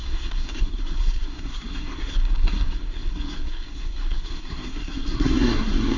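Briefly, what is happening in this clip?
Snowboard sliding and scraping over groomed snow on a downhill run, with a low rumble of wind on the microphone.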